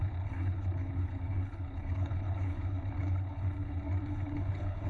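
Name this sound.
bicycle riding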